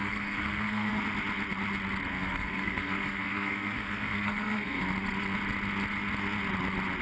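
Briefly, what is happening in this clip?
125cc grass-track racing motorcycle engine running hard and steady as the bike laps, heard from a camera mounted on the bike. The engine note holds at high revs with only small rises and dips as the rider eases and opens the throttle.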